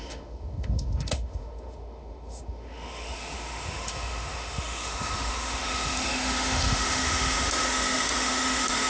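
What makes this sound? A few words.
electric motor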